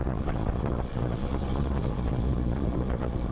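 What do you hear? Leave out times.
Loud, steady wind noise buffeting the microphone at high speed on a fast downhill bike descent.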